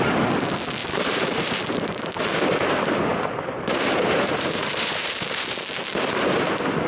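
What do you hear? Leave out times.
Aerial fireworks going off in a near-continuous barrage: many overlapping bangs and crackles.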